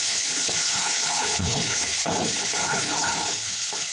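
Chopped garlic sizzling in hot mustard oil with cumin and coriander seeds in a non-stick kadhai, stirred with a wooden spoon that scrapes and knocks against the pan a couple of times about halfway through. This is the garlic being sautéed for the tadka.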